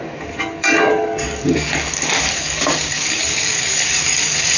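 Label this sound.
sizzling butter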